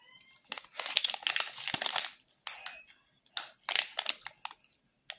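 Plastic candy packet crinkling as it is handled and opened, in several separate bursts of rustling.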